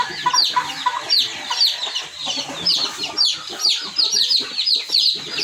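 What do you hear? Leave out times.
Backyard chickens calling: a steady stream of quick, high, falling peeps runs throughout, with clucking underneath.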